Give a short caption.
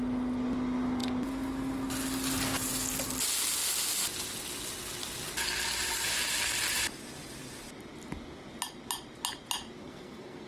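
Kitchen handling sounds: a frying pan, plates and utensils knocking and clinking.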